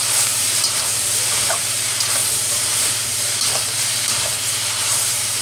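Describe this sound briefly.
Shredded cabbage stir-frying in a wok: a steady sizzle as it is tossed, with a metal spatula clinking and scraping against the pan several times.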